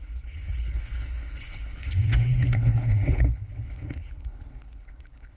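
Snowboard hissing and scraping through powder snow as the rider carves, with wind buffeting the pole-mounted camera's microphone in a low rumble that is heaviest from about one and a half to three seconds in.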